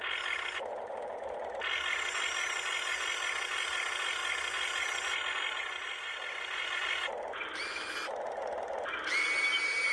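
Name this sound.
RC excavator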